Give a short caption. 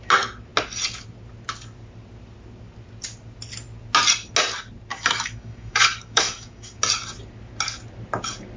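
Metal spoon clinking and scraping against a ceramic plate while eating: short, sharp clicks and scrapes in irregular clusters.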